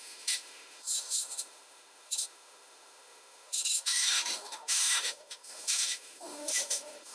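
Gloved hand brushing across a steel welding table top in short scraping strokes, the longest run about three and a half to five seconds in. Near the end, small steel parts give brief metallic clinks.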